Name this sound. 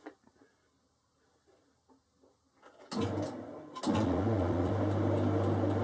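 lathe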